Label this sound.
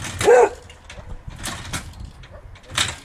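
dog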